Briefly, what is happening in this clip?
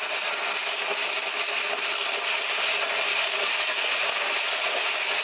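Electric walk-behind concrete floor grinder running steadily, its diamond heads grinding the loose, rain-damaged top layer off a concrete slab down to sound concrete. The noise is loud and unbroken.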